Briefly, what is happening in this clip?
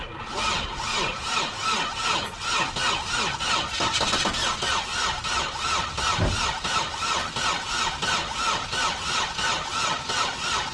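Chevy Aveo engine cranking on its starter, turning over with an even pulsing rhythm.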